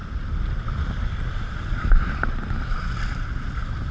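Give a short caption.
Wind rumbling on the camera's microphone, with a dozen or so sharp knocks and taps scattered through.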